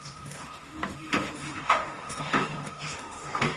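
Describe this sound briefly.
Stems being snapped and pulled off wet colocasia (taro) leaves by hand: scattered faint snaps and leaf rustles, with light clinks of glass bangles.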